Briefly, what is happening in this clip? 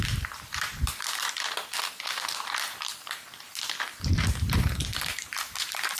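Plastic snack-chip bags being handled and squeezed, crinkling and crackling in dense bursts. A few dull low thuds come and go as the bags are pressed.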